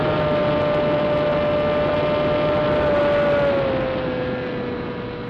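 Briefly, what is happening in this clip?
Brushless electric motor and propeller of a small FPV plane whining steadily in flight, a Turnigy 2822-1450 motor turning a 7060 slow-fly prop.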